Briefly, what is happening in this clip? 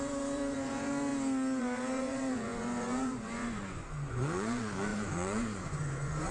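Two-stroke mountain snowmobile engine worked by the throttle in repeated quick surges.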